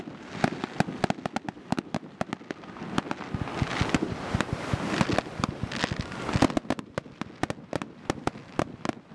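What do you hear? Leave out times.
Aerial fireworks display.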